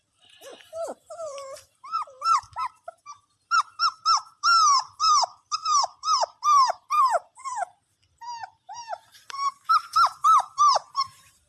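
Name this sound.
puppy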